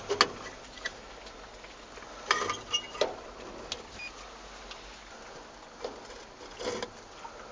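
Scattered light clicks and clatter of plastic and metal parts as gloved hands work at an old combi boiler's control panel, trying to get the circuit board out, with small clusters of knocks a few seconds in and again near the end.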